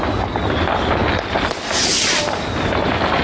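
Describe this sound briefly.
New Year's fireworks going off across a town: a continual scatter of pops and bangs from rockets and firecrackers.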